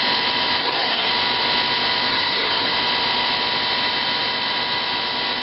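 Wood lathe running at speed, a steady hum with several steady tones, while sandpaper is held against the small spinning wooden plug.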